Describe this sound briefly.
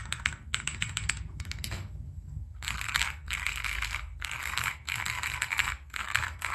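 Custom Gas67 mechanical keyboard with lubed Cherry MX Black linear switches on a polycarbonate plate.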